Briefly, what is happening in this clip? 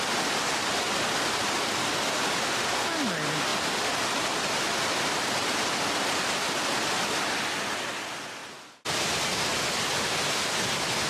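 Loud, steady rush of a waterfall close by, spray and falling water pounding onto the rocks at its base.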